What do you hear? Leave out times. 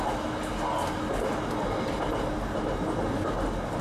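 Running noise of a JR Kyushu BEC819 series DENCHA battery-electric train heard inside the passenger car: a steady rumble with wheels clacking over rail joints.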